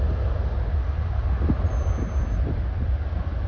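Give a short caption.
Jet engines of an Air Caraïbes Airbus A350 at takeoff power on the takeoff roll.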